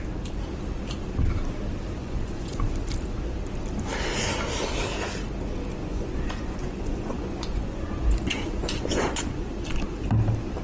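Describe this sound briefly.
Close-up eating sounds of mutton curry and rice eaten by hand: wet chewing and lip smacks, with the squelch of rice being mixed into the curry on the plate. Short clicks run throughout, with a few soft thumps and two longer hissing stretches.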